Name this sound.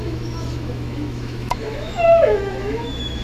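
cat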